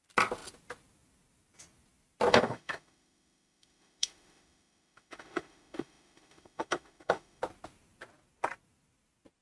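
Hands-on handling noise from the pancake air compressor's plastic shroud and cord during reassembly. Two short scuffing knocks come about half a second and two and a half seconds in, then a quick run of light clicks and taps for about three seconds.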